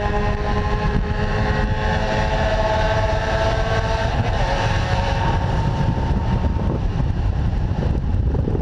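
Spec Miata's four-cylinder engine heard from inside the cockpit, its revs dropping slowly as the car slows, over heavy wind and road rumble. The engine note fades into the rumble about seven seconds in.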